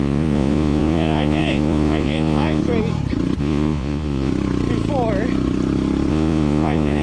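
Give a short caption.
Yamaha WR250R's single-cylinder four-stroke engine running under load on a rocky climb, its revs rising and falling as the throttle is worked.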